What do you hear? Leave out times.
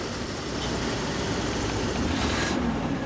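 A 1960 Ford Thunderbird's 352 V8 engine idling steadily through its dual exhaust, with other car engines running in the background.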